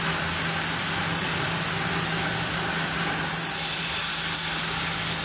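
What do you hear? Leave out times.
Sawmill band-saw headrig and its log-carriage machinery running, a steady hum and hiss.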